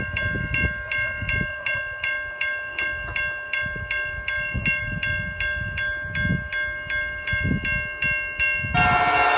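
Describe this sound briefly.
Level crossing warning bell starting up suddenly and ringing in a steady, even repeating pattern, the crossing activated for an approaching train.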